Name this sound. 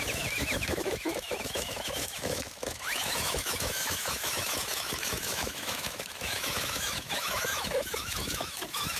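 RC car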